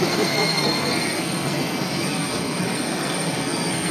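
Airliner jet engines running: a steady rushing noise with a faint high whine that slowly drops in pitch.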